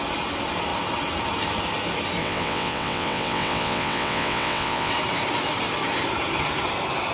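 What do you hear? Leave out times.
Large band sawmill running, its blade cutting lengthwise through a teak log with a steady mechanical whirr and hiss.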